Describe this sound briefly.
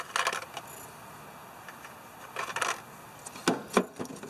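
Small metal screws and parts clinking and rattling as they are picked through by hand, in scattered irregular clicks.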